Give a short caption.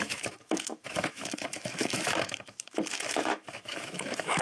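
Clear plastic packing bags crinkling and rustling as they are handled and pulled out of a cardboard box.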